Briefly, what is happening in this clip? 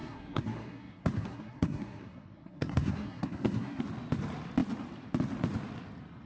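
Aerial fireworks display: shells bursting in rapid, overlapping succession, a dense run of sharp bangs and crackles over a continuous low rumble, with a few thin whistles now and then.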